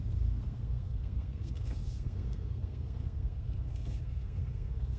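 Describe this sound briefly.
Car engine and tyre noise heard from inside the cabin while driving slowly on an unpaved track: a steady low hum.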